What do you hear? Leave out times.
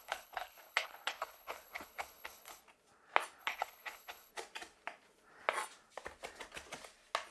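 Chef's knife chopping parsley on a chopping board.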